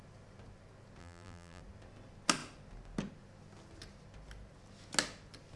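A DDR4 RAM stick being pressed down into a motherboard memory slot: sharp plastic clicks, two loud ones about two and a half seconds apart with a fainter one between, as the slot's retention latches snap shut and lock the module in.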